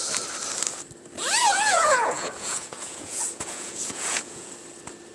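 Fabric rustling as a sleeping bag is handled, and a brief high whining cry that rises and then falls about one and a half seconds in.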